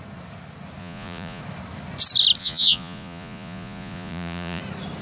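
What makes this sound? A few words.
canary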